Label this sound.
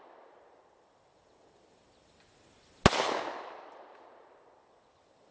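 pistol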